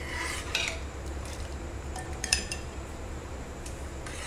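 Stainless-steel ladle stirring dal in a steel kadai, clinking lightly against the pan a few times, over a steady low hum.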